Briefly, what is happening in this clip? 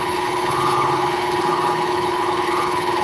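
Hobart HCM300 vertical cutter/mixer running, its 5 hp motor spinning the cutter knives with a steady whine.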